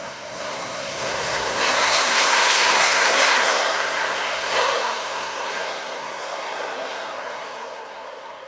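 Boeing 737-900ER's CFM56 jet engines on the landing roll, a loud rushing roar that swells to a peak about two to three seconds in and then fades as the airliner rolls away down the runway.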